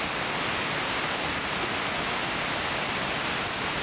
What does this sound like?
Soundscapes > Nature
Mapocho River 8516
Recording of the Mapocho River made in downtown Santiago, Chile, with a Zoom H4n Pro. Water about ten meters away; very fast and noisy current.
Mapocho, River, Santiago, Water